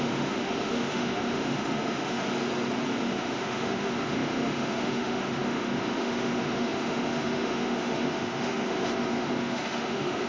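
Biro meat band saw running steadily, its motor and blade giving an even hum, while beef is fed through it.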